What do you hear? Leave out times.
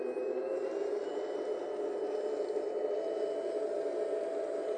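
Heng Long 1/16 Leopard 2A6 RC tank driving and pivoting on its tracks.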